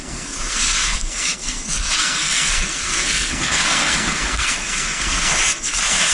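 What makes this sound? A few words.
bedding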